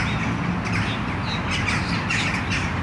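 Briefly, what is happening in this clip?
Outdoor ambience of birds calling, with crow-like caws and short sharp calls scattered throughout, over a steady low background rumble.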